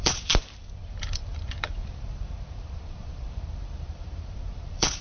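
Two shots from a .25 calibre Avenger PCP air rifle firing slugs: each is a sharp crack followed about a quarter second later by a second sharp crack, the first pair about a third of half a second in and the second near the end. Faint clicks in between, about a second in, as the rifle is cycled for the next shot.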